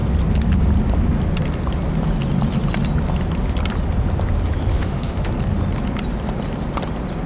burg/wupper: waldweg - the city, the country & me: forest track
water dripping from a rock, gushing of the wupper river
the city, the country & me: april 26, 2013